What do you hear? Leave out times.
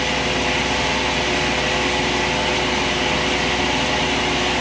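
Band sawmill machinery running steadily without cutting: a loud, even machine hum with several steady tones and a hiss.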